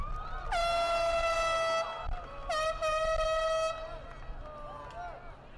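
A handheld air horn is blown twice in the crowd, each blast a loud, steady, one-pitch honk of about a second, the second starting about a second after the first ends. Voices cheer around the blasts, celebrating the graduate whose name has just been called.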